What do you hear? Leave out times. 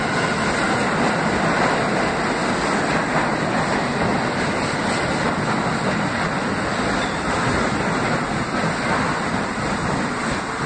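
R68-family New York City subway train approaching along the platform and running past, its wheels rumbling and clacking on the rails.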